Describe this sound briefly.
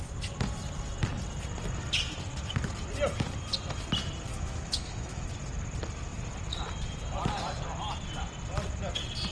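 A basketball bouncing and being dribbled on a hard outdoor court during a game: sharp, irregular knocks scattered throughout, with players' voices now and then.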